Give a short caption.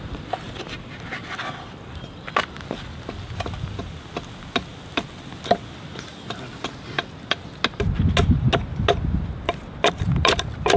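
Scattered small clicks and crackles around a campfire.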